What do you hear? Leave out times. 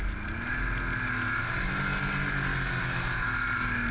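Snowmobile engine running under load through deep powder, its pitch rising and falling repeatedly as the throttle is worked, with a steady higher whine alongside.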